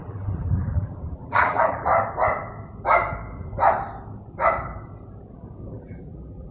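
A dog barking: a run of about seven short, sharp barks in quick succession between about one and a half and four and a half seconds in.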